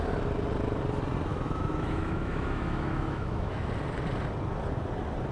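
Zontes motorcycle running steadily at riding speed: a low engine hum under heavy wind and road noise on the rider's microphone.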